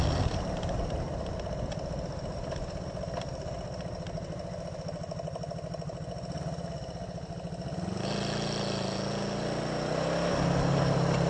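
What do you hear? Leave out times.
Vintage Honda motorcycle engine heard from on the bike, pulling away and accelerating up through the gears: the revs climb and drop back at each of four upshifts.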